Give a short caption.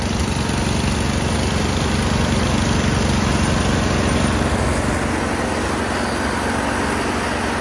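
Garden tractor engine running steadily.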